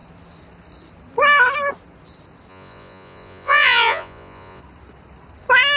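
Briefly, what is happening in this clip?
Domestic cat meowing over and over, calling for a mate.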